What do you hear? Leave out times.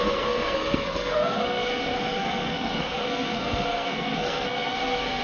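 Electric ride-on toy car's drive motor and gearbox whining as it drives itself across a tiled floor, with several tones that slowly rise and fall in pitch as its speed changes.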